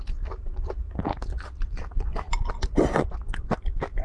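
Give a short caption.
Close-miked eating of noodle soup: steady wet chewing and mouth clicks, broken several times by longer slurps as noodles are drawn in.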